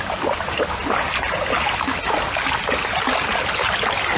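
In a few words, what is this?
water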